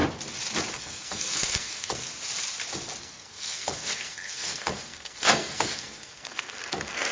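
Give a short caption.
Dry cut sugarcane stalks and leaf trash crackling and snapping in dense, irregular bursts as the cane is handled and trodden.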